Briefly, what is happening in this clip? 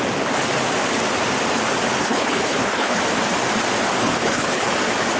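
Small mountain creek cascading down a steep rocky bed in a run of little falls: a steady, loud rush of whitewater.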